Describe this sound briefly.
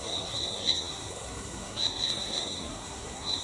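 A small bird chirping.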